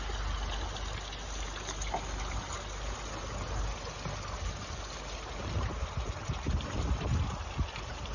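Water trickling and running steadily beneath the ice of a partly frozen waterfall, with a few faint ticks along the way.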